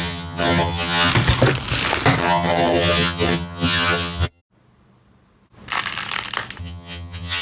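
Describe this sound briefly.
Hands squeezing, stretching and tearing thick fluffy slime, making dense, irregular crackling and popping.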